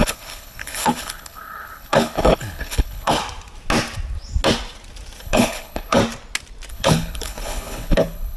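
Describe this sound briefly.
A machete chopping into a green bamboo pole.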